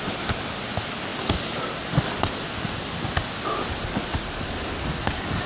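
Spades digging heavy clay soil: about half a dozen sharp clicks at irregular intervals as the blades strike and cut the ground.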